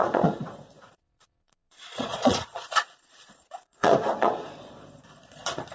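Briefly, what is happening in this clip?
Wooden floor framing being knocked apart with a hammer: a series of knocks and wood clattering.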